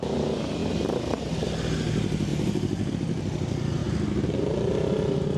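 Motorcycle engine running close by, cutting in suddenly and holding a steady low beat, its pitch rising slightly about four seconds in.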